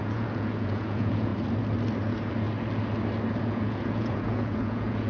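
Wind blowing steadily across the microphone: a constant low rumble with hiss and no distinct events.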